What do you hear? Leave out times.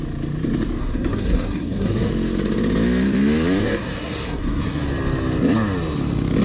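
Yamaha YZ250 two-stroke dirt bike engine, heard close up from the bike, revving up and down in repeated surges as the throttle is worked on a rough trail.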